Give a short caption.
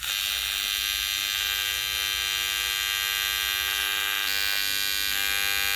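AC TIG welding arc on aluminum, buzzing steadily with a hiss while a fillet weld is run around the tube's base.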